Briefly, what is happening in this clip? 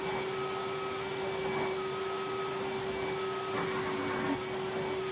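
Hoover Commercial tub vacuum cleaners running: a steady motor whine with airflow hiss as the floor tool is pushed over carpet.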